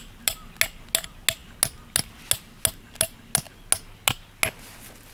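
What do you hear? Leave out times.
Steel-headed hammer striking a thin steel tent peg, driving it into grassy ground.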